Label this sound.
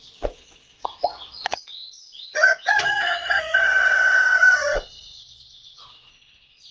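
rooster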